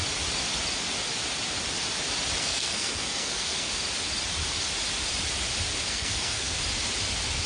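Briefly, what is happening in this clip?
Steady rustling hiss of wind through the forest leaves, with an uneven low rumble of wind on the microphone.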